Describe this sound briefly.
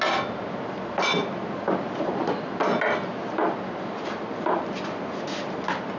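A metal lathe motor-mount plate and an electric motor being handled on a wooden board on a workbench: about a dozen irregular clunks and knocks as the heavy parts are lifted, turned and set down.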